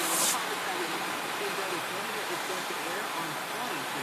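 Low, indistinct talking over the steady noise of a car's cabin while the car sits in stopped traffic, with a brief hiss just after the start.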